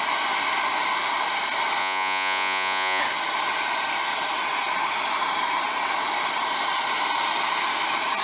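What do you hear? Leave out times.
Hand-held MAP-gas torch burning with a steady hiss, its flame heating a copper line-set joint at an AC condenser's service valve for brazing.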